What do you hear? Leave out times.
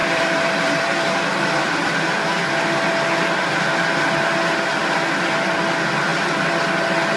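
Plastic extrusion machine running.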